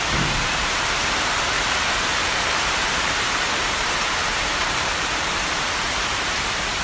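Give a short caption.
Heavy typhoon rain falling steadily, a continuous even hiss.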